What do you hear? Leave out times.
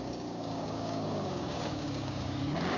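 Off-road rally vehicles, a side-by-side buggy and 4x4 pickups, driven hard on a dirt track. Their engines rev up and down over and over as they accelerate and shift, one vehicle after another.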